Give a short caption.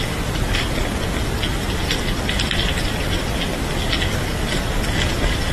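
Underwater sound picked up by a Water Wolf inline camera on a pebbly seabed.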